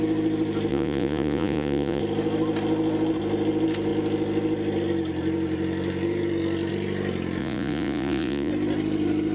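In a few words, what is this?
motorcycle engine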